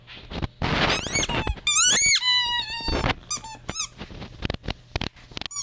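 Squeaky dog toy squeaked again and again as a Rottweiler chews it: short high-pitched squeaks in quick irregular runs, with a rough noisy burst about a second in.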